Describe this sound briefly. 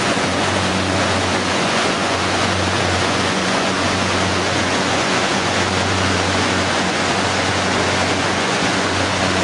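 The Sydenham River rushing over rocky rapids and down Inglis Falls, an 18-metre waterfall: a steady, loud rush of white water.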